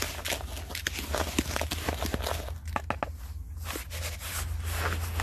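Dry carp groundbait being stirred and mixed in a container: a continuous crunchy rustle with many small clicks, and a few sharper, louder clicks about halfway through.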